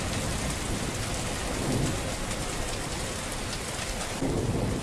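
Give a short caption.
Heavy rain falling steadily.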